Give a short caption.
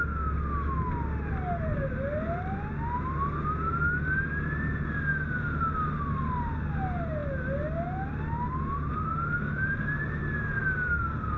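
Fire engine's wail siren.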